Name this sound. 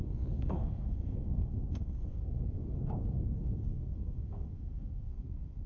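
wind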